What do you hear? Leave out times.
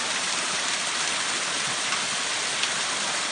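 Small waterfall splashing over rocks into a shallow rocky stream, a steady rushing hiss of falling water.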